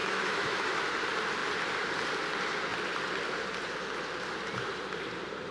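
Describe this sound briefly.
Audience applauding.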